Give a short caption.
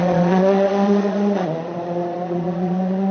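Rally cars at full effort on a tarmac special stage, their engines revving up and dropping back over and over through gear changes and braking.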